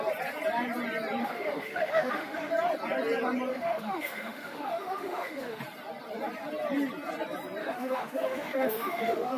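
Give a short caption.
Many voices talking at once.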